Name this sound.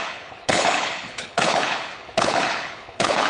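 pistol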